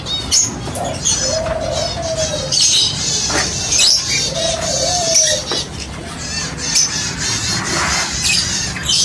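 Aviary birds calling together: a dove coos a low phrase twice, about three seconds apart, over frequent high chirps and sharp squawks from the cage birds, the squawks being the loudest sounds.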